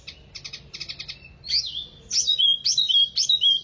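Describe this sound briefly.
A caged wambi mini songbird singing almost without a break: fast, varied phrases of high chirps, whistled notes and rattling trills, with a few short pauses.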